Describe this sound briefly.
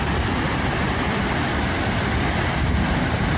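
Steady rushing roar of the Gullfoss waterfall, with uneven low buffeting from wind on the microphone.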